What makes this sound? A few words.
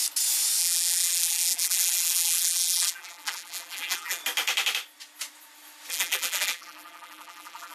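drill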